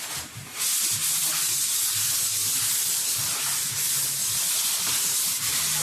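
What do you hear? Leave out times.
Paper towel rubbed back and forth across a wet exam-table top.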